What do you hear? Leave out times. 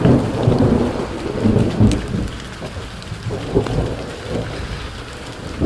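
Thunder rumbling over falling rain in a thunderstorm.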